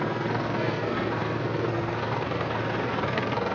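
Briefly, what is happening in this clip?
Helicopter descending to land, its rotor and engine noise steady throughout, with a strong low drone under a broad rushing noise.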